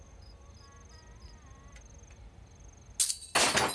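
Crickets chirping steadily at night. About three seconds in, a sudden loud crash of something breaking, followed by a second crash and clattering.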